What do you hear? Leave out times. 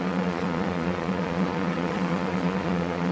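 Steady background hum from a fan or similar machine running, with a few faint small clicks.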